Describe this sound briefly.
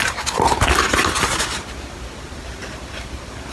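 EVA foam pieces coated with tacky contact cement being handled and pressed together along their seams: faint scattered rustles, scrapes and sticky tearing sounds.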